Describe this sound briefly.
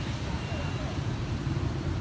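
Steady low rumble of street traffic, with faint distant voices now and then.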